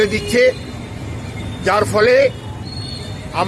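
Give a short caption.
A man speaking in short phrases, with steady background noise in the pauses.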